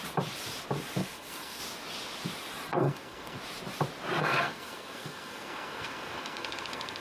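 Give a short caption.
A wooden board knocked and set down on a wooden plank counter several times.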